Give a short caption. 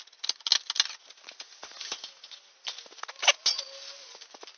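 Steel square tubing and metal clamps clinking and knocking as a crossbeam is set in place and clamped on a welded steel frame, in many short sharp strikes.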